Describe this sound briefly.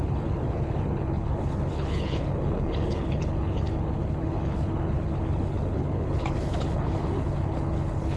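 Steady low mechanical drone with a couple of steady hum tones in it, like a large engine or machinery running, with a few light clicks scattered through.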